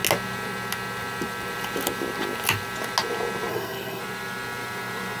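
A few small, sharp clicks of the laptop display cable's connector and the surrounding plastic being handled as it comes out of the screen's socket, the loudest about two and a half seconds in, over a faint steady hum.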